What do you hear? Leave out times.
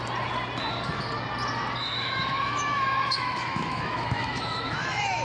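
Indoor volleyball play in a busy sports hall: sneakers squeaking on the court, sharp knocks of the ball being hit, and many voices in the background over a steady low hum.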